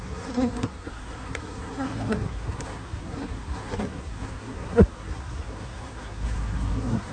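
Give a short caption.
Honey bees buzzing in a swarm around an open hive while its brood frames are pulled, over a steady low hum. A few sharp knocks of hive frames and boxes being handled.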